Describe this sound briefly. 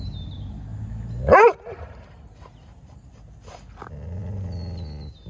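A dog growling low.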